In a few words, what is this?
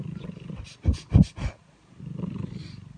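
cat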